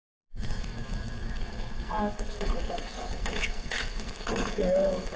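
Food sizzling in hot oil in a wok on a gas burner, stir-fried with a spatula that clicks and scrapes against the metal several times. The sound cuts in suddenly about half a second in, loudest at first.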